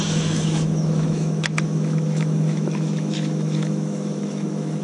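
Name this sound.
trolling motor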